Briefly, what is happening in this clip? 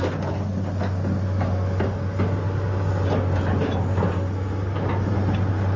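Hyundai Robex 290LC-3 excavator's diesel engine running steadily while the machine travels and turns on its steel tracks.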